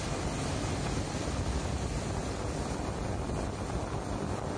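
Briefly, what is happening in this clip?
Steady running of an automatic ultrasonic cutlery cleaning and drying line: machine hum mixed with rushing, splashing water, and a thin, steady high-pitched whine.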